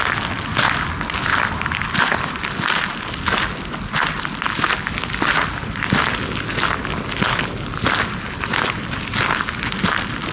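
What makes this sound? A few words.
footsteps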